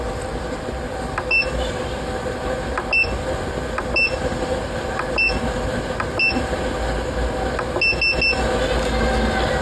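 Battery spot welder's control-board buzzer giving short high beeps as its panel buttons are pressed to change settings, each beep just after a faint button click; about eight beeps a second or so apart, the last three in a rapid run near the end.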